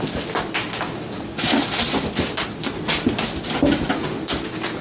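A cat playing with a feather wand toy on couch cushions: light rustling and scattered small taps, with a soft thump about three and a half seconds in as the cat pounces and lands.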